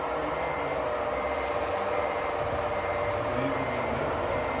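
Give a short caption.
Radio-controlled construction trucks running with a steady motor whine, over which a repeating high beep sounds like a reversing beeper.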